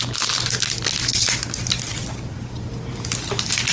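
Mars bar's plastic wrapper crinkling as it is torn open by hand: a burst of crackling for the first second and a half, a short lull, then more crinkling near the end.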